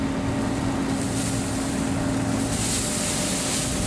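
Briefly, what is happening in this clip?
Tractor diesel engines running steadily as a load of chopped maize is tipped off at a silage clamp, with surges of noise over a held engine note.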